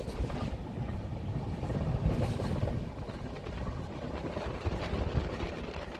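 Goa Sampark Kranti Express passenger train running on the rails: a steady low rumble with many small clacks from the wheels, easing slightly near the end.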